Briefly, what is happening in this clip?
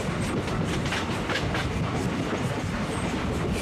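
Steam-hauled train running at speed, its wheels clattering over the rail joints.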